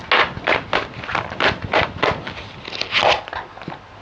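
Tarot cards being handled and shuffled: about a dozen short, uneven snaps and taps of card stock.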